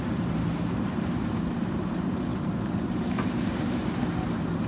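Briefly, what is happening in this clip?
JCB 3DX backhoe loader's diesel engine running steadily while the backhoe arm digs a trench.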